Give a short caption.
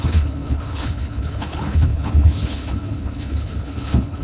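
A paper tissue and fingers rubbing and working inside a front-loading washing machine's rubber door seal, with scattered soft knocks and handling bumps.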